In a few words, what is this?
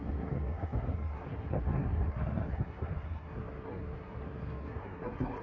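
wind noise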